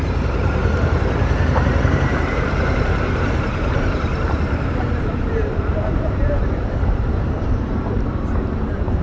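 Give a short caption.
City street traffic noise.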